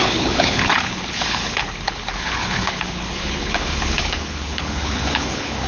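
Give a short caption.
Hard plastic EventDeck Ultra turf-protection panels being set down on asphalt and knocked into place against each other: irregular sharp clacks and knocks, some single and some in quick clusters, over a low rumble.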